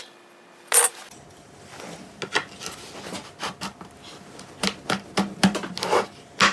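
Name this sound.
belt sander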